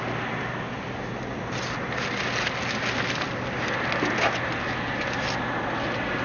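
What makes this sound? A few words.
engine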